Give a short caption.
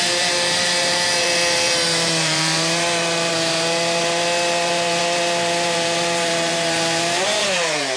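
Chainsaw on a Logosol chainsaw mill running at a steady high engine speed under load, cutting lengthwise through a log.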